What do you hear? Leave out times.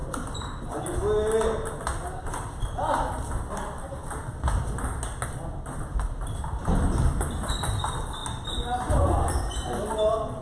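Table tennis balls clicking off bats and tables in rallies on several tables at once.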